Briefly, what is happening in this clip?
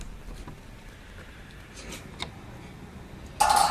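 Light clicks and short scrapes of a plastic PVC window handle and its fittings being handled.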